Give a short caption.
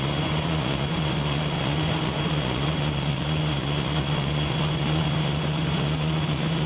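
Electric motor and propeller of a HobbyZone Super Cub RC plane with an E-flite Park 480 motor, heard from a camera on board in flight: a steady hum with a thin high whine over rushing air noise.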